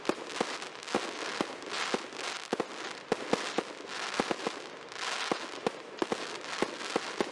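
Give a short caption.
Aerial fireworks display: rapid, overlapping bangs of shells bursting and launching over a dense, continuous crackle, with no let-up.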